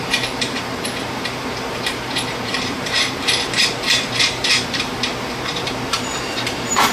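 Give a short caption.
Small metal clicks and taps as nuts and washers are spun on by hand onto the bolts under a guillotine shear's steel table.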